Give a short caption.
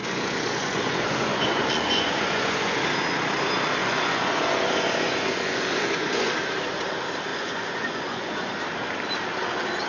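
Street traffic and wind noise heard from an electric kick scooter riding among motorcycles and cars.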